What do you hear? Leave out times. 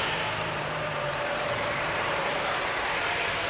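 Sodi RT8 rental karts' four-stroke engines running at speed as karts pass close by on a wet track, with tyre spray hiss under the engine note.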